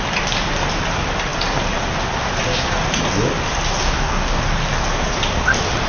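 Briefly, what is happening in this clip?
Steady rain falling, an even hiss with scattered small ticks of drops.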